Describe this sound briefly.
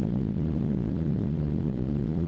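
Wind rushing over the microphone of a Kawasaki Vulcan 1700 Vaquero at highway speed, a loud, steady rumble with the engine running underneath.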